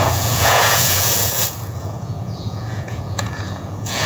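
Loose gritty sand falling from cupped hands onto a sand-covered wooden slab: a grainy hiss that comes in surges. It drops to quieter rustling about one and a half seconds in and rises again near the end.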